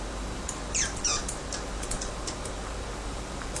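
Computer mouse clicking now and then as controls are dragged about. About a second in come two short, high squeaks that fall in pitch. A steady low hum runs underneath.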